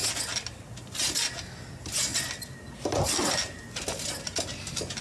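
A child bouncing on a trampoline: the steel springs and mat sound with each bounce, about once a second, the loudest a little past two and a half seconds in.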